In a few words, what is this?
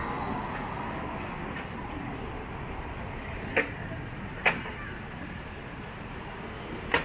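street traffic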